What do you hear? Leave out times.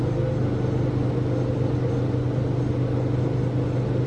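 Ship's engine-room machinery running: a loud, steady drone with several held low tones.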